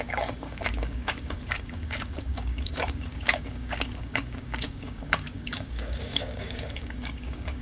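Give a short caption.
Close-miked chewing of spicy tteokbokki (chewy rice cakes in sauce).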